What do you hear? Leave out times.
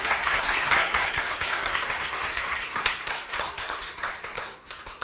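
An audience applauding.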